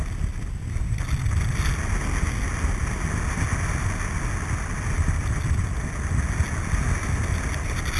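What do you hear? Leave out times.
Airflow buffeting the microphone of a camera mounted on a paraglider in flight, heard as a steady low rumble of wind noise.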